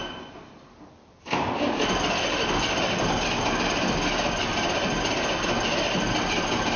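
Ford Major tractor's six-cylinder turbo engine running steadily, still cold shortly after a cold start. Near the beginning the sound sinks away for about a second and a half, then comes back suddenly with a click.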